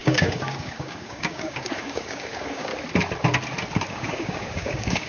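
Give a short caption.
Pond water splashing and sloshing as fish are handled in shallow water.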